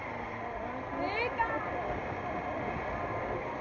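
Small motorcycle engine running steadily as the bike rides slowly along a street, with a steady mix of engine and road noise. A faint voice rises briefly about a second in.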